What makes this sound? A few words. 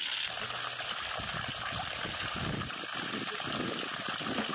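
water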